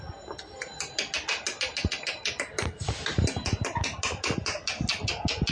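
Rapid run of sharp, dry clicks, several a second, from a pet parakeet perched on a wire cage top; they start about a second in.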